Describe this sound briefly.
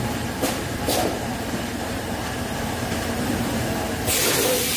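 Rotary cup-sealing packaging machine running with a steady hum and a couple of light clicks.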